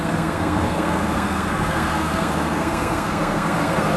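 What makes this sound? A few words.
motor grader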